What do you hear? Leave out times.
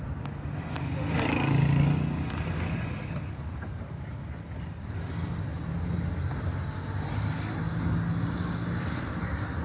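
Vehicle driving along a town road in traffic: steady engine and road rumble.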